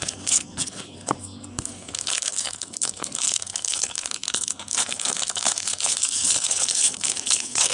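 A trading card pack wrapper being torn open and crinkled. A few light clicks and rustles come first, then a dense crinkling starts about one and a half seconds in.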